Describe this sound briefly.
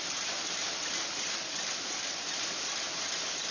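Cone-forming packaging machine running, its mechanism cycling in a fast, even rhythm of clattering with a steady hiss over it.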